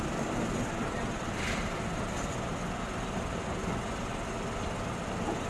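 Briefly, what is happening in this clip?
Cabin running noise of a KRL commuter electric train, an ex-JR 205 series, rolling steadily along the track.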